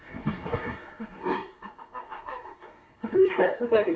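Panting and breathless laughter in quick short gasps, getting louder and more voiced a little past halfway.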